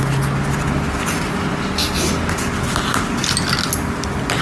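Soft handling noise of yarn being pulled tight and knotted by hand with a sewing needle, with a couple of small sharp clicks about three seconds in.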